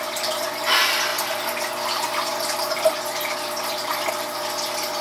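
A steady background hum with hiss. About a second in there is a brief rustle, and a small click comes near the middle.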